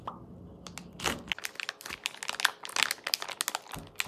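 Plastic vacuum-pack bag of ahi tuna steaks crinkling and crackling as it is cut and pulled open by hand, a dense run of crackles from about a second in. A low hum underneath stops about one and a half seconds in.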